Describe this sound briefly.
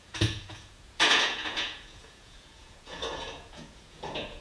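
Chrome front bumper of a 1996 Chevy Silverado being worked free of its mounts by hand.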